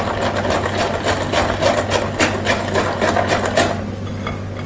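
Hand whisk beating cake batter in a glass bowl: a quick run of clicks, about four to five a second, as the wires strike the glass, stopping about four seconds in. A low steady hum lies underneath.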